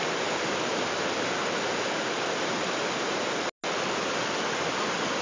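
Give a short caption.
Steady rush of a fast-flowing stream.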